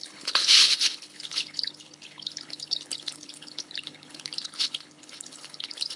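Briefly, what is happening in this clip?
Small homemade waterfall in a snake vivarium, water dripping and trickling in irregular drops and splashes.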